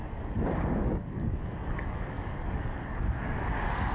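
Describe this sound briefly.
Wind rushing over the microphone of a GoPro Hero 3 on a bike riding down a paved road, over a steady low rumble.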